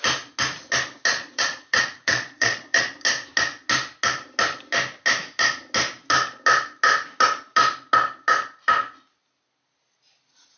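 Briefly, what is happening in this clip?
Orange soft-faced mallet tapping a ball bearing into the bore of a cast-iron transmission housing: a few scattered knocks.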